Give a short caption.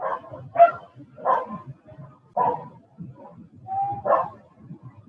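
A dog barking, about six short barks at uneven intervals.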